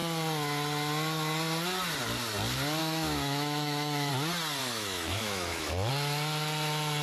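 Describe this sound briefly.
Two-stroke chainsaw cutting into a resin-soaked lighter pine (fatwood) stump.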